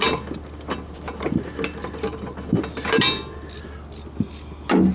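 Metal clinks and knocks from a tractor's three-point hitch as the hydraulic top link's steel pin is worked loose by hand: scattered short clinks, the loudest with a brief ring about three seconds in.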